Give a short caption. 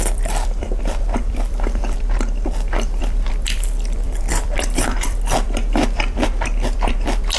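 Close-miked biting and chewing of sauced fried chicken: a dense run of crisp crackles and wet clicks.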